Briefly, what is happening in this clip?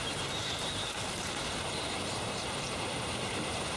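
Steady outdoor background of insects trilling in a high, even drone over a soft hiss.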